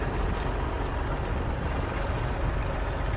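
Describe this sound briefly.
Massey Ferguson 250's 2.5-litre three-cylinder diesel engine running steadily.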